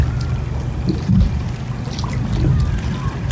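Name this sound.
boat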